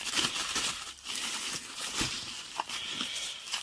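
Plastic bubble wrap crinkling and rustling as it is pulled open by hand, in an irregular run of small crackles.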